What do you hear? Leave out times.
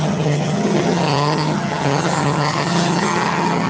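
Several folkrace cars' engines revving and racing together, their notes rising and falling as they accelerate and lift. Tyres skid on the loose track surface.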